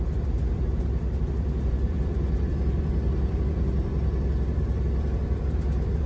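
Semi truck's diesel engine and tyre noise heard from inside the cab while cruising on a snowy road: a steady, deep drone.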